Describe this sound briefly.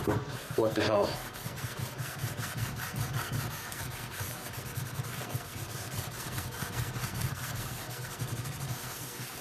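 Scotch-Brite scouring pad scrubbing back and forth over a wet, foam-covered oven pan, a steady rasping rub as baked-on grease is worked off.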